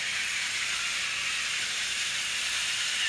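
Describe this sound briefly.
Battery-powered TrackMaster toy engines running along plastic track: a steady, high-pitched whir from their small motors and wheels.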